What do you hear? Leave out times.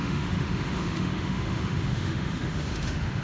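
Steady low background rumble without distinct events.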